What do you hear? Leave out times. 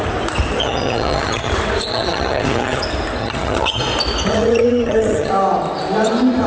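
Table tennis balls clicking off bats and tables in a reverberant sports hall with several tables in play, over a hubbub of voices.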